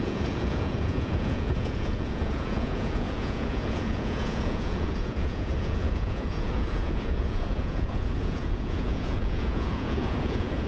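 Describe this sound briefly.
A freight train of covered hopper and tank cars rolls steadily past, with a loud, continuous rumble of steel wheels on the rails.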